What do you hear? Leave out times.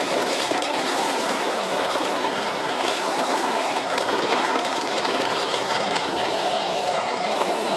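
Tracked forestry mulcher working brush: the engine runs under load while the rotor grinds and shreds shrubs and scrub into chips and dust, a steady, dense noise.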